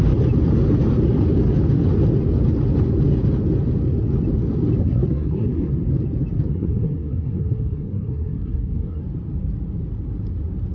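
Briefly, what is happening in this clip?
Airbus A319 cabin noise.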